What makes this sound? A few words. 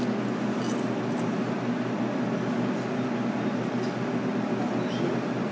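fork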